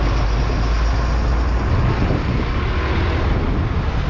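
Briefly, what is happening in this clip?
Steady road and engine noise of a moving vehicle, heaviest in the low rumble.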